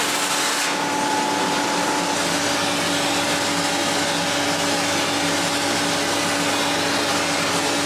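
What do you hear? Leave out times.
Vacuum cleaner running steadily as its long wand sucks cobwebs from the wall-ceiling corners, a continuous rushing hiss with a steady hum.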